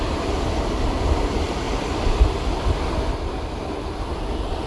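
Wind buffeting the microphone: a steady low rushing noise, with one brief louder bump about two and a half seconds in.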